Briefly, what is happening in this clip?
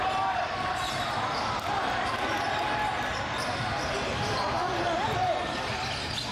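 Live basketball game in an echoing gym: the ball bouncing on the hardwood court, with indistinct voices of players and spectators and several brief high squeaks.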